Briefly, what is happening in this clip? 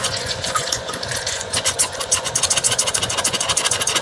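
Motorcycle fork being pumped by hand over an oil drain pan, squirting and gurgling old fork oil out.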